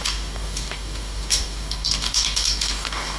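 Computer keyboard typing: scattered keystrokes in short runs of a few clicks, over a faint steady low hum.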